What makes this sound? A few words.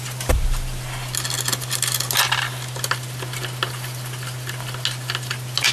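cordless drill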